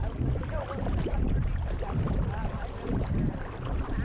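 Several paddles dipping and pulling through the water of a multi-seat racing canoe, stroke after stroke as low splashing thumps, with wind buffeting the microphone.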